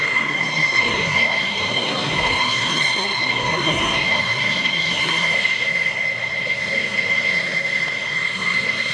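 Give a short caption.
F-16C Block 52 Fighting Falcon's turbofan running at taxi power: a steady high whine over a rushing roar.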